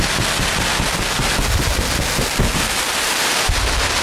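Fireworks, a volley of rockets launching: a steady hiss and crackle with a rapid string of low bangs, and one louder bang about two and a half seconds in.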